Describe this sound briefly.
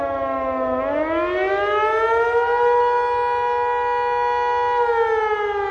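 Landert MSL-6 electromechanical civil-defence siren sounding Austria's "Alarm" signal, an up-and-down howl that warns of danger and calls people to seek shelter.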